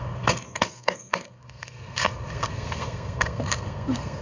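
Claw hammer striking a laptop keyboard deck: four sharp blows in quick succession starting about half a second in, followed by a few fainter clicks.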